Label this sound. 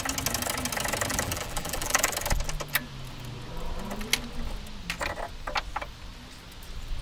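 ratchet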